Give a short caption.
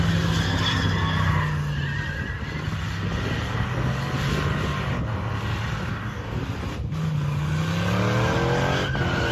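Pickup truck doing a burnout: engine held high in the revs while the rear tyres spin and squeal.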